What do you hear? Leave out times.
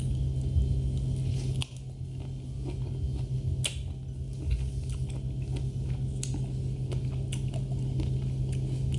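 Close-up chewing and biting of fresh strawberries, with frequent short sharp mouth clicks, over a steady low hum.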